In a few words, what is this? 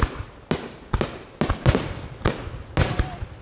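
fireworks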